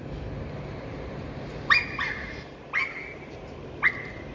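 Puppy yipping: four short, high yips, the first two close together and the others about a second apart.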